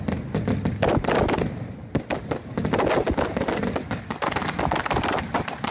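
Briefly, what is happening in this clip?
Aerial fireworks going off in a rapid, nearly continuous barrage of bangs and crackles.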